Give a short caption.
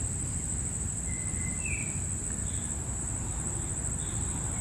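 Steady high-pitched insect chorus, a continuous even trill typical of crickets.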